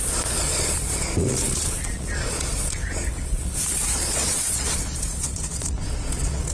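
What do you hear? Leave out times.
Body-worn camera handling noise: scattered rustles and small clicks of clothing and hands brushing the camera.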